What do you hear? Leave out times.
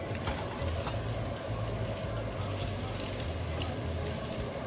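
Fish fillets sizzling steadily in hot butter in a frying pan.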